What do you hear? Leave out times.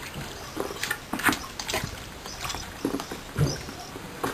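A dog splashing and wading in a shallow plastic paddling pool while it plays with a floating ball: water sloshes and splashes in irregular bursts.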